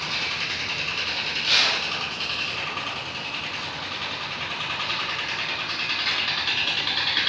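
Motorboat engine running steadily with a fast, even throb, with one brief louder surge about one and a half seconds in.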